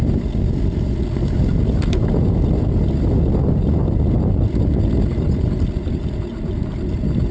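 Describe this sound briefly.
Wind buffeting the microphone of a camera on a moving bicycle: a loud low rumble that rises and falls.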